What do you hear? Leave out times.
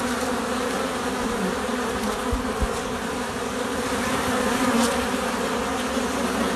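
Honey bees buzzing at a hive entrance, many wings humming at once in a steady drone.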